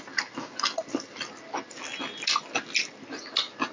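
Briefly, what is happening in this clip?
Close-miked chewing and lip-smacking of a mouthful of mutton curry and rice, with wet squelches as fingers mix rice into the curry: a steady run of short, irregular smacks and clicks.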